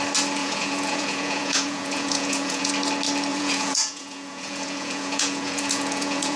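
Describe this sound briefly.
Soft, scattered clicks and ticks of gloved fingers mixing coarse salt and mould powder in a small glass dish, over a steady low hum.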